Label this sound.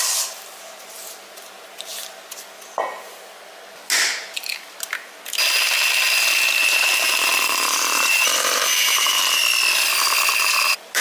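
hand mixer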